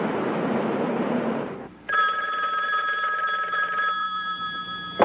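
Street traffic noise for about the first two seconds, then a desk telephone bell rings with a rapid trill for about two seconds, its tone lingering and fading. Near the end come a couple of sharp knocks as the handset is picked up.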